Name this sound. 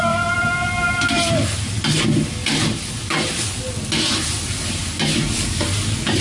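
stirring wok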